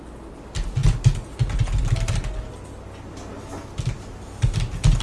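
Typing on a computer keyboard: quick runs of keystrokes in two bursts, with a pause of about a second between them.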